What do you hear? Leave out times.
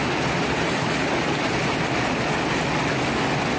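Water rushing steadily over and between concrete blocks in a river channel, an even, unbroken roar.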